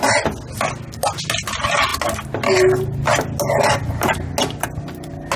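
A stirring utensil scraping and tapping against a nonstick pan as a thick apple-and-beetroot jam mixture is stirred so the freshly added sugar dissolves. The strokes are irregular, about two a second.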